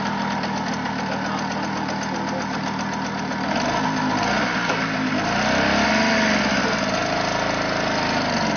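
Tunturi Pappa moped's small two-stroke engine running steadily at idle. About five seconds in, the revs rise and fall, and the engine keeps running as the moped moves off.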